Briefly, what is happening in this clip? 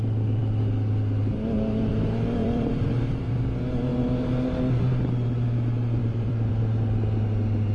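Motorcycle engine running at road speed, its pitch rising and falling several times as the revs change.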